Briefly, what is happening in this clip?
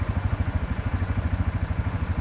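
Claas forage harvester and the tractor beside it running steadily while chopping standing maize for silage.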